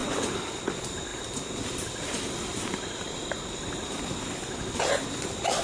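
Mandrills moving through dry leaf litter on the forest floor: scattered crackles and rustles, with two louder short sounds about four and a half and five and a half seconds in. A faint steady high buzz runs underneath.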